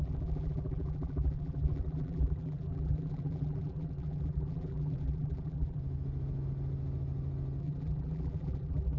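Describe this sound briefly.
Light helicopter in flight, heard from inside its cabin: a loud, steady drone of engine and rotors with a low hum.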